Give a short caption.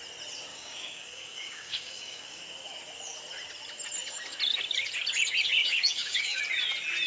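Birds singing: many quick chirps and whistled sweeps in busy bouts with short lulls, over a steady high-pitched drone.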